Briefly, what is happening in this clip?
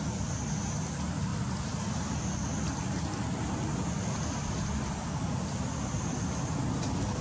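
Steady outdoor background noise.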